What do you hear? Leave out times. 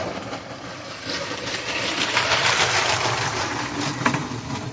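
Lego Power Functions train motor converted to run on 9V track, with metal O-gauge wheels, running along the rails pulling two carriages.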